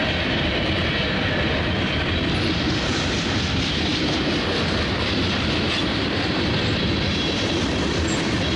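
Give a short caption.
Freight train cars, tank cars and covered hoppers, rolling steadily past: steel wheels running on the rails at an even level.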